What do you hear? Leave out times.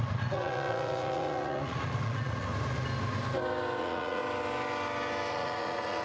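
GE ES44C4 diesel locomotives' multi-tone air horn sounding long, long, short, long over the steady drone of the engines: the signal sounded for a grade crossing.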